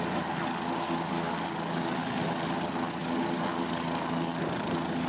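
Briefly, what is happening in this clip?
Bell 407 helicopter's single turboshaft engine and rotors running steadily at high power on the helipad, with a steady turbine whine over the rotor noise.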